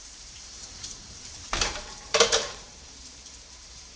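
A thump about two seconds in, then a quick run of metallic clanks with a short ring, and one more clank near the end: a pan of baked meatballs being taken out of the oven. A faint steady hiss lies underneath.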